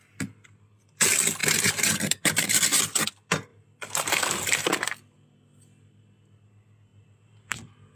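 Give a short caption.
Thick freezer frost being scraped off the inside walls with a hand-held scraper: dense runs of crisp crunching, scraping strokes.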